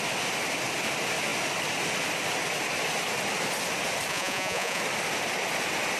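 Steady rush of a rocky forest stream flowing over stones.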